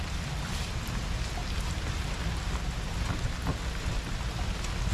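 Steady rain falling, with a low rumble underneath and a few faint ticks, the sharpest about five seconds in.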